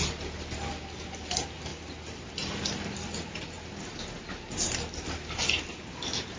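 Rainwater dripping: scattered, irregular light taps over a faint, steady low hum.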